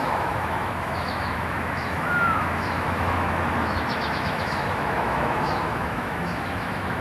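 Steady low outdoor city hum with faint, scattered high bird chirps. About three and a half seconds in comes a quick run of about six chirps, and earlier there is one short whistle.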